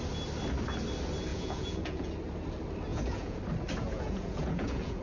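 Interior of a city transit bus: steady low engine and road rumble with rattles and a few knocks, and a faint high-pitched beeping for about two seconds near the start.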